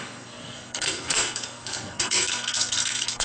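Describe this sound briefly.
Irregular metallic clinks and clicks as nuts and an adjustable wrench knock against a wind-turbine hub and its metal disc while they are being bolted together.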